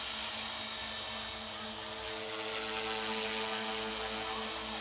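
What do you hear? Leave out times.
Align T-Rex 450 Pro electric RC helicopter in flight: a steady high whine from its motor and gears over the buzz of the rotor blades, growing louder and softer as it moves about.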